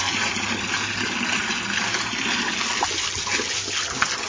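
Garden hose running water into a shallow tarp-lined pool: a steady rush of pouring, splashing water.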